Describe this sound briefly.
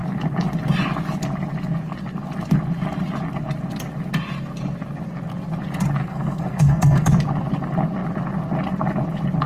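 A pot of chicken noodle soup at a rolling boil, bubbling steadily.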